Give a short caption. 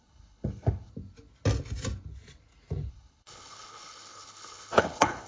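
Kitchen knife chopping onion on a bamboo cutting board in quick strokes, with a few heavier thumps.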